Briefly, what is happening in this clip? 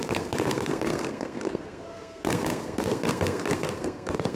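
Fireworks display: dense, rapid crackling and banging from aerial shells and ground fountains, coming in loud waves with short lulls.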